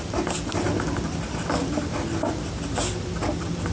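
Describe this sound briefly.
Pen writing on paper: faint, irregular scratching strokes and small taps as numbers and letters are written.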